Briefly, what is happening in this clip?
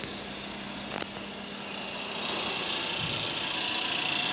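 LDV G10's 2.0-litre turbocharged four-cylinder engine (20L4E) idling steadily in an engine test, running good.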